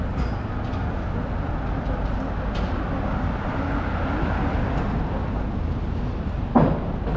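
Urban street traffic noise with a black London taxi passing close by about three and a half seconds in. Near the end there is one short, loud, sharp sound that falls quickly in pitch.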